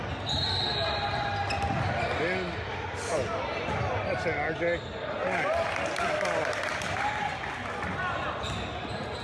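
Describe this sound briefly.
A basketball bouncing on an indoor court during a game, with steady crowd chatter echoing in a large gymnasium.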